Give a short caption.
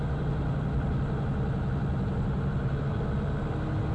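Kashima Rinkai Railway 6000-series diesel railcar's underfloor vertical engine idling at a station stop.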